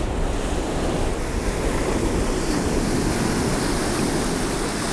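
Ocean surf washing in and out over the shallows, with wind buffeting the microphone.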